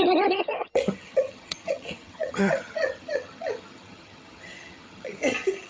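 A person giggling softly: short rising-and-falling notes a few times a second, with a pause of about a second and a half in the middle.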